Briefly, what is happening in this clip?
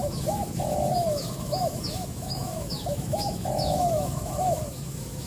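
Spotted dove cooing over and over in short phrases of several low, rolling notes, with brief pauses between phrases. Thin, high, quick chirps from a small bird run over it.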